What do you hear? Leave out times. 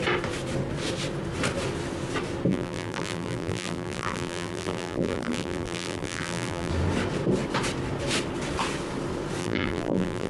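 Stiff mantı dough being rolled out thin with a rolling pin on a floured board.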